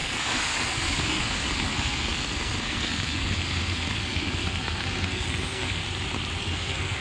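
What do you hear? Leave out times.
Heavy rain pouring onto a waterlogged city road, with traffic of buses and autorickshaws driving through the water under a low rumble of engines.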